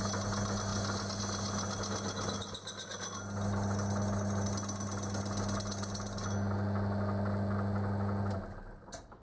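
Metal lathe running with a steady motor hum while a cutting tool turns the rim of a spinning wheel, a harsh cutting hiss over the hum. The cut eases briefly about two and a half seconds in and stops about six and a half seconds in, and the lathe shuts off and winds down near the end, followed by a single click.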